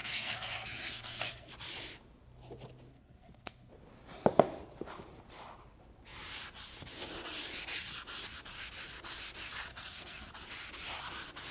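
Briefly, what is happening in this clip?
Dry guide coat applicator pad rubbed in quick back-and-forth strokes over the faired fiberglass side of a sailboat cabin top, making a dry scrubbing hiss.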